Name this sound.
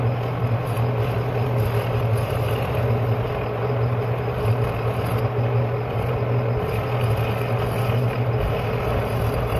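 milling machine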